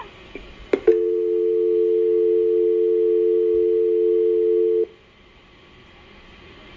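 A held scream cuts off, then a telephone line clicks and a steady dial tone of two low notes sounds for about four seconds before stopping abruptly.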